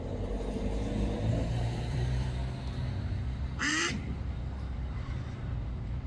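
A mallard hen gives a single short, loud quack about three and a half seconds in, over a steady low hum.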